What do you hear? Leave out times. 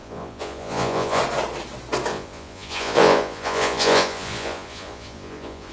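Hands opening a cardboard shipping box: irregular rustling and scraping of cardboard flaps and packing tape.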